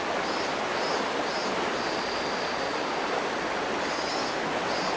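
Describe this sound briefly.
Steady rushing of a mountain river flowing over rocks.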